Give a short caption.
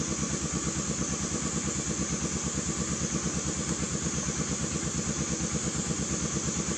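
A small engine running steadily at idle, with a fine even pulsing.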